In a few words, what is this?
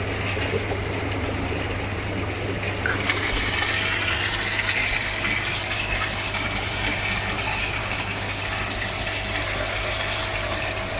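pond filter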